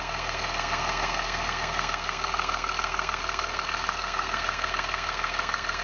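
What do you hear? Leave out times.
Rear-mounted Caterpillar diesel engine of a 2007 Blue Bird All American school bus idling steadily.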